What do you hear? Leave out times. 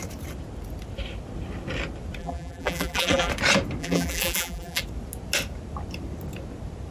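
Hands handling a plastic ducting tube and a flexible LED strip: scattered clicks, taps and scraping rustles as the strip slides along and through the plastic.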